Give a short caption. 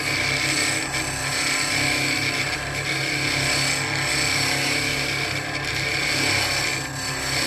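Wood lathe running with a steady motor hum while a gouge cuts a spinning fountain-pen blank, the cut giving a continuous hiss as shavings fly off: roughing the pen body to a rounded profile.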